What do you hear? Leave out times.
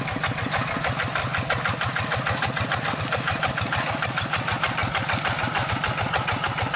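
Hand tractor's Kubota RD85 single-cylinder diesel engine running steadily under load, a fast, even chugging, while its cage wheels work a flooded rice paddy.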